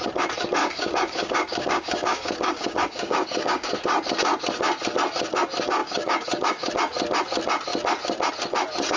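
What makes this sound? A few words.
bellows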